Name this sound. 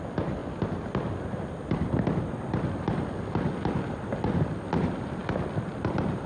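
fireworks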